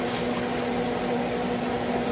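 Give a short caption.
Rabbit pieces deep-frying in vegetable oil: a steady sizzle.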